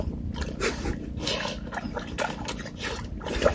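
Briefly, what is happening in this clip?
A black Labrador and a golden retriever wading through shallow lake water: irregular splashing and sloshing with mouthing and lapping at the water, over a steady low rumble.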